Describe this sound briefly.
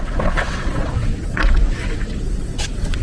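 Grated cheese being spread by hand over pizza dough on a parchment-lined baking tray.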